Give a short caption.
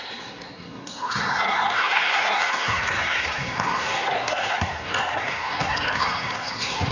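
A basketball bouncing on a hardwood gym floor during play, with players' running footsteps, echoing in a large gym.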